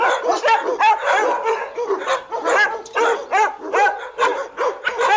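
Dogs barking and yipping in a rapid, overlapping run of short barks at different pitches.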